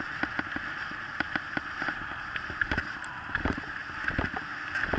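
Kick scooter's knobby tyre rolling fast over a gravel track with a steady hiss, its frame and handlebar rattling and clicking over loose stones, with a few heavier knocks from bumps in the second half.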